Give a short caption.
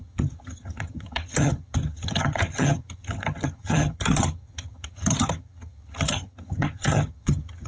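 Hands pressing, poking and kneading slime: a quick run of short crackling, squishing pops.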